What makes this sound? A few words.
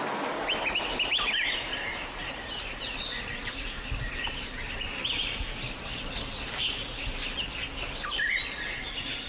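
forest ambience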